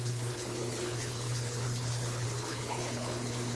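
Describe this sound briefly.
BISSELL SpinWave powered spin mop running with a steady motor hum, its two spinning pads scrubbing a wet, soapy wooden deck.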